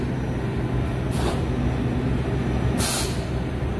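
Egg tray forming machine running with a steady mechanical hum and two short bursts of hissing air, about a second and a half apart, the second louder.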